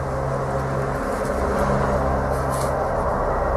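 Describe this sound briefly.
Steady low background rumble and hum, with a few faint ticks.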